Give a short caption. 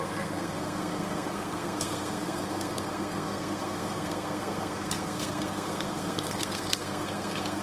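Okra pakodas deep-frying in hot oil in a steel kadai: a sizzle with scattered crackles and pops.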